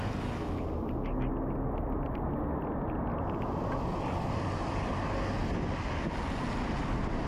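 Steady, loud wind rumble buffeting the microphone of a moving bicycle, mixed with road noise on a wet road.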